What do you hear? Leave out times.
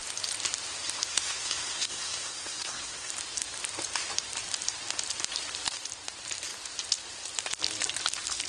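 Pork belly sizzling on a hot steel griddle plate: a steady crackling hiss of frying fat, dotted with many sharp little pops.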